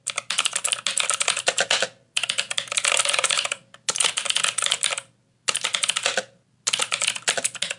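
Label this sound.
computer keyboard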